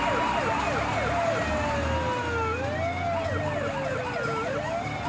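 Several airport fire engine sirens sounding together, cutting in suddenly: slow wails that fall over about two seconds and jump back up, mixed with fast yelps about five a second.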